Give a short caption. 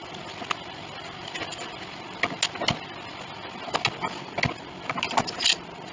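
Steel C-clamps being tightened by hand: irregular metal clicks and clanks as the screw handles are turned and the clamps knock against each other.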